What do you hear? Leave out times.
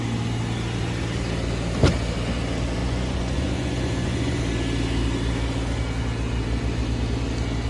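Subaru Crosstrek's flat-four engine idling steadily, with a few sharp knocks of its doors being handled.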